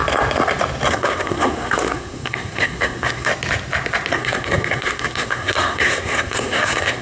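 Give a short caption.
Metal tool scraping and breaking up pressed eyeshadow in a palette pan.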